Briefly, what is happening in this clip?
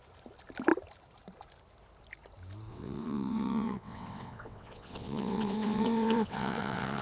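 Beaver vocalising.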